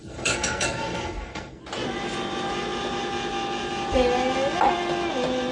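Metal spoons scraping and clinking inside tin cans while condensed soup is scooped out, with one sharp clink about four and a half seconds in. About one and a half seconds in, a steady hum with several held tones starts and shifts in pitch a couple of times.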